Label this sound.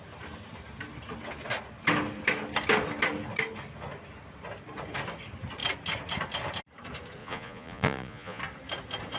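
hydraulic breaker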